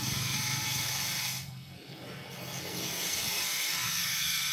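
A motor-driven power tool whirring steadily with a high hiss over a low hum. It stops abruptly about one and a half seconds in and starts again about a second later.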